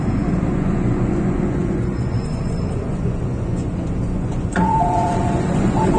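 MTR M-Train running with a steady low hum. About three-quarters of the way through, a click is followed by the train's two-note descending ding-dong chime, which plays twice.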